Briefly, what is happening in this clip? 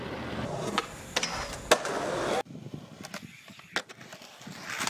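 Skateboard wheels rolling on pavement, broken by several sharp pops and clacks of the board as tricks are attempted.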